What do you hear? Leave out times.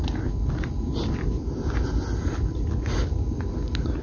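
Footsteps crunching on a packed dirt trail, several people walking at an easy pace, with regular steps over a low steady rumble.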